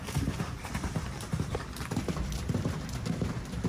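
A horse's hooves thudding dully on a sand arena in an even, repeating canter rhythm.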